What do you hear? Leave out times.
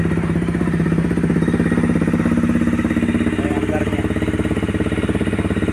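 Honda CRF250's single-cylinder four-stroke engine idling steadily just after starting, heard through an aftermarket FMF header pipe and muffler.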